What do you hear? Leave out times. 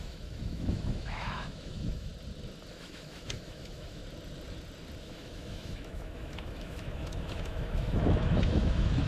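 Wind rumbling on a GoPro's microphone as it rides along on a moving bicycle.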